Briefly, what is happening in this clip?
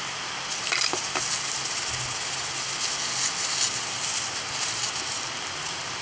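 Gloved hands rubbing and squeezing hair dye through wet hair: a steady crackling, rustling hiss, with a few sharp clicks.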